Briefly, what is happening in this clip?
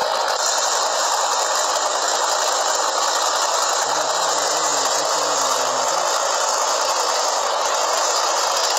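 Soundtrack of a played-back Facebook video clip of open sea: a loud, steady rushing noise like wind or engine noise.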